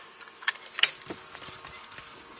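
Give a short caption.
Small metal parts and tools handled against the lathe's carriage and bed: a few light metallic clicks and taps at uneven intervals.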